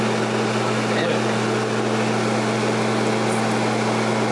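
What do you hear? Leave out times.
A steady low hum under indistinct voices that carry on throughout.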